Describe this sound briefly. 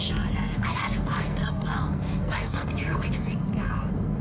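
Two people whispering in short hushed bursts, over a steady low hum.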